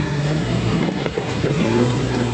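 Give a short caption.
Rock-crawling buggy's engine revving up and down as it climbs over a rock ledge.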